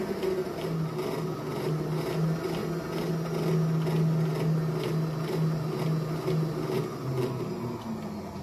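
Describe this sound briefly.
Electric stand mixer running steadily at speed, whipping egg whites for a sponge cake.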